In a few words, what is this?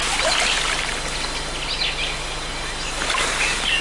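river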